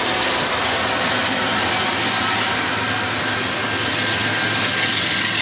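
Two BNSF diesel locomotives pushing as rear distributed power on a freight train pass close by, their engines running under steady wheel and rail noise. The sound is loud and even, with a low engine hum.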